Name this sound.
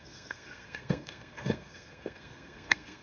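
wire cutters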